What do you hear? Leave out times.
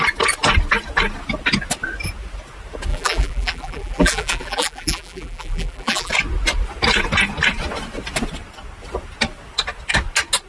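Irregular metallic clicks and clinks of hand tools at work on the car's suspension.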